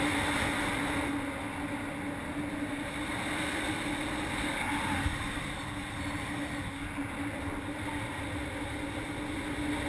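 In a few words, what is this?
wind noise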